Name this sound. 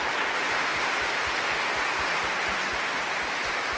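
applause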